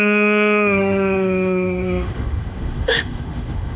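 A person's long, drawn-out wail of dismay over a ruined processor, falling slightly in pitch and breaking off about two seconds in. A short, sharp sob-like gasp follows about three seconds in.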